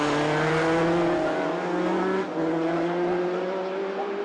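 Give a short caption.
Several racing saloon cars passing one after another, their engines revving hard and climbing in pitch through the gears.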